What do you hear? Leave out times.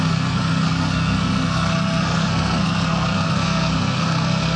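Hovercraft's Honda 690 V-twin engines running steadily at cruising speed, a loud, even drone with a rush of air and spray, the craft travelling at about 45 km/h over open water.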